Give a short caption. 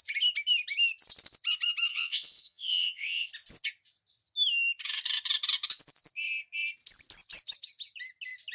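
Male brown-chested jungle flycatcher singing: a couple of short high notes.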